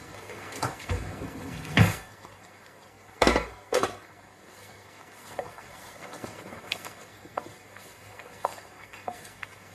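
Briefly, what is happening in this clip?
Wooden spoon stirring a curry in an aluminium cooking pot.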